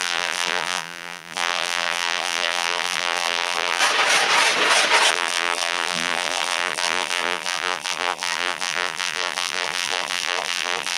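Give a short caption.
A stiff hand brush scrubbing the soapy pile of a small rug in rapid back-and-forth strokes: a dense, steady scratchy rubbing.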